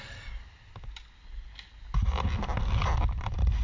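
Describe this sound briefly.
Wind and movement noise rumbling on a body-worn camera's microphone while the wearer walks along the roadside.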